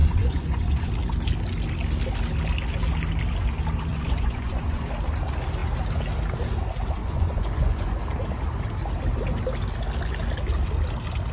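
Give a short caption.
Steady running water, a continuous pouring and trickling, with a faint low hum underneath.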